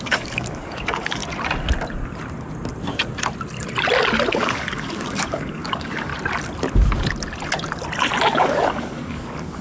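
Kayak paddle strokes in the water: two splashy swooshes about four seconds apart, among scattered light clicks and knocks of the paddle and gear, with one dull thump shortly after the middle.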